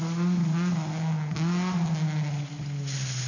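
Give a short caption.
Sixth-generation Honda Civic VTEC hatchback driven hard: its engine revs rise and fall over and over through gear changes and corners, with tyre squeal.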